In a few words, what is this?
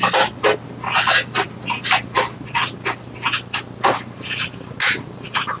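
scissors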